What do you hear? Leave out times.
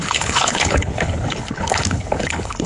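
Soapy water sloshing and splashing in a plastic tub as a toy monster truck is pushed under and lifted out, with water running off it.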